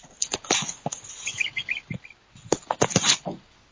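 A scattering of sharp clicks and knocks picked up by an open microphone, the loudest near the end, with a short run of faint high chirps in the middle.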